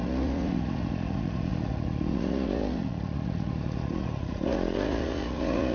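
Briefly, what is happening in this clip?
Yamaha dirt bike engine being ridden, heard from on board.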